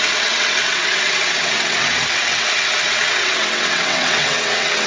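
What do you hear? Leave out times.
Corded jigsaw sawing a circular hole in a boat's deck.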